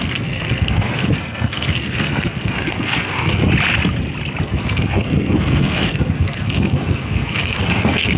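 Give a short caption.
Wind buffeting the microphone over sea water lapping and splashing against a wooden outrigger fishing boat, with a few light clicks.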